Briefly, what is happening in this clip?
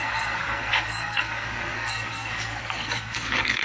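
Handling noise as a phone camera is moved about.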